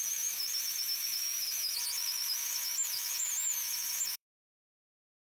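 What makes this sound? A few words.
die grinder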